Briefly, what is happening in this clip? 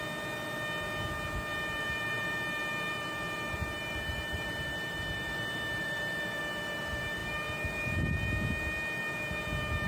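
Vacuum leak detector's audible leak-rate signal: a steady hum-like tone with overtones that sinks slowly in pitch as the leak-rate reading falls, over low rumbling and a couple of dull thumps.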